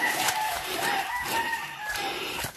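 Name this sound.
rooster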